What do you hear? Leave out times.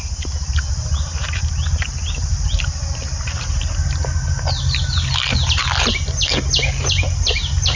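Close-up chewing and mouth sounds of a person eating.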